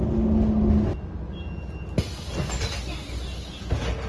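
Electric city bus pulling to a stop: its low running hum and steady tone drop away about a second in, followed by a brief high beep, a clunk and a steady hiss, with another clunk near the end.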